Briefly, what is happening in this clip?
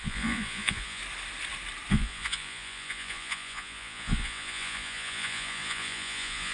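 River water rushing steadily past a Creature Craft whitewater raft, heard close up from the craft, with a few sharp knocks and several low thumps scattered through it.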